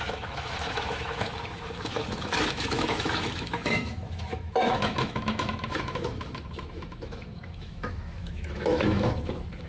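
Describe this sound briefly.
Boiled chicken feet and their hot cooking water poured into a perforated metal colander over a bowl.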